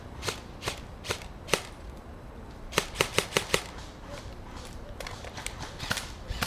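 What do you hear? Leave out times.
Airsoft rifles firing single shots in quick, irregular succession.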